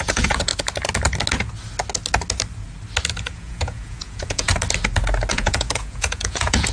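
Typing on a computer keyboard: runs of quick, uneven keystrokes with brief pauses between words.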